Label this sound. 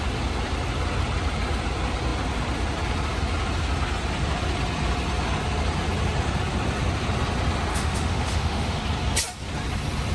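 truck engine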